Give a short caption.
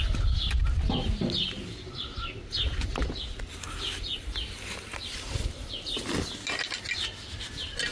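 Birds calling in a rural yard: many short high chirps repeating throughout.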